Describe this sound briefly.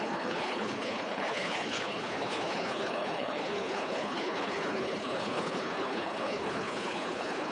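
Steady, dense machinery and city noise with faint high metallic squeals now and then.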